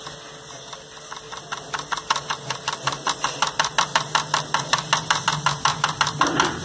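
Cotton bud dabbed quickly against the painting paper, a fast even run of light taps, about six a second, that starts about one and a half seconds in, grows louder and stops near the end, over a low steady hum.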